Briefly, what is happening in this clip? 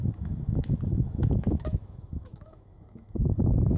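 Handling noise from hands working a plastic bottle cap, a clear plastic sheet and string close to the microphone: rubbing, knocking and many small clicks and taps.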